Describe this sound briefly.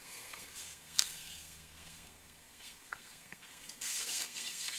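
A sheet of grid paper being folded and creased by hand on a cutting mat: paper rustling and crinkling in short bursts, with sharp ticks as folds are pressed and smoothed flat. A faint steady low hum runs underneath.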